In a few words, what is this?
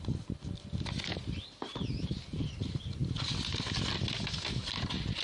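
plastic packaging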